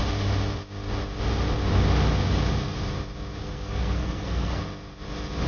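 An engine running steadily under a rushing noise that swells and dips every second or two.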